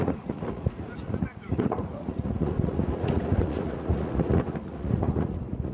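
Wind buffeting the microphone in uneven, rumbling gusts that come in suddenly at the start.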